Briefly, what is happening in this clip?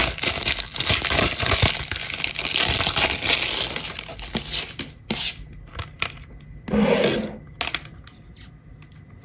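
Cellophane shrink-wrap being torn and peeled off a plastic CD jewel case: scattered crinkles and tearing.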